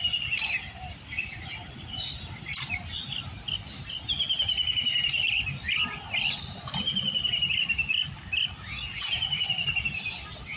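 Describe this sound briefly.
A bird calling over and over.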